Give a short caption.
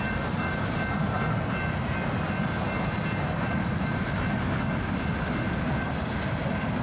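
Empty coal gondolas of a freight train rolling past, their steel wheels on the rails making a steady, unbroken rumble.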